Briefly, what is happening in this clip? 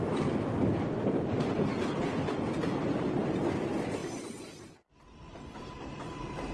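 Subway train running fast over rail joints, with clickety-clack and some wheel squeal.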